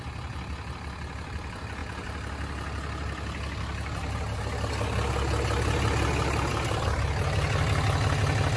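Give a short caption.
Dodge Ram 3500 pickup's 6.7-litre Cummins diesel engine idling steadily.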